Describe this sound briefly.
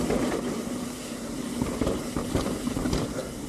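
Mountain bike riding fast down a dirt trail: tyres rolling over the ground with continual rattles and knocks from the bike over bumps.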